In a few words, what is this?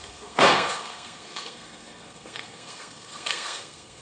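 refrigerator door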